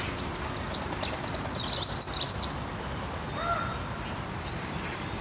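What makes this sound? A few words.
bird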